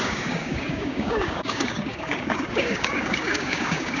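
Swimming-pool water lapping and splashing around swimmers treading water, with faint voices and shouts from a crowded pool in the background.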